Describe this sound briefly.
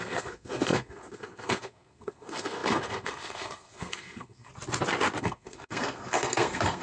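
Cardboard packaging and a plastic bag rustling and crinkling in bursts as hands unpack a board game's box, with a few sharper knocks of plastic pieces against cardboard.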